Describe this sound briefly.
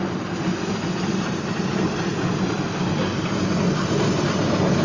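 Denver & Rio Grande Western narrow-gauge 2-8-0 steam locomotive No. 315 working past with its train over a steel bridge.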